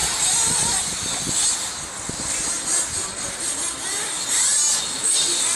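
Radio-controlled off-road buggies running on a dirt track, their motors revving up and down in rising and falling whines.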